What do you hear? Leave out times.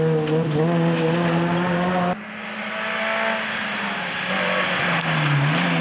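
Suzuki Swift rally car's four-cylinder engine driven hard, its pitch climbing steadily under full throttle and dropping sharply at gear changes and lifts. Several separate passes follow one another, the sound changing abruptly where the shots cut.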